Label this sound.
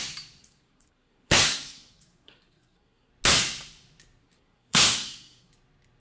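suppressed rifle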